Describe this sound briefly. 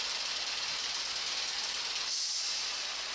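Truck-mounted crane in use, with the truck's engine and hydraulics running steadily.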